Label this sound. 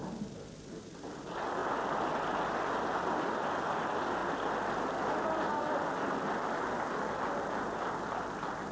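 applause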